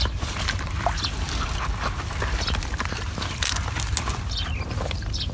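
Dry pine needles and twigs crackling and snapping as gloved hands pull them out of a clogged culvert pipe, with one sharper snap about three and a half seconds in.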